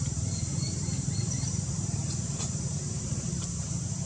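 Outdoor ambience: a steady high-pitched insect drone over a constant low rumble, with a few faint ticks.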